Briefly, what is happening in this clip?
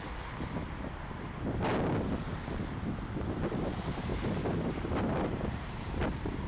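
Strong wind buffeting the microphone: a heavy, loud rumble that rises and falls, with a few sharper knocks or gusts.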